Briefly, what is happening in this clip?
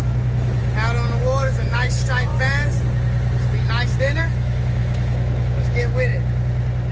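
Boat engine running steadily at speed, with people's voices over it.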